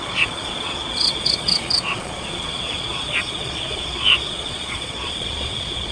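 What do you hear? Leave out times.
Night chorus of crickets keeping up a steady high trill.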